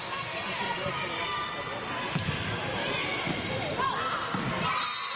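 Volleyball rally in a gymnasium: the ball is struck with sharp slaps, the loudest about two and a half seconds in, then again about a second and a second and a half later, over steady voices and shouts from players and spectators.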